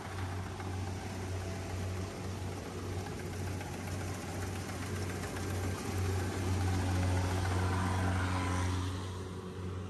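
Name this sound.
combine harvester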